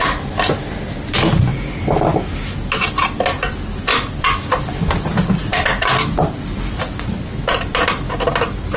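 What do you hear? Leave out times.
A hand socket tool clicking and metal engine parts clinking and clattering as bolts and the fan shroud of a small two-stroke engine are worked loose. Sharp, irregular clicks throughout.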